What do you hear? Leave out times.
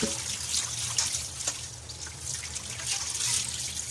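Tap water trickling into a stainless steel pot in a sink, splashing and dripping as hands rub sea cucumbers in the water.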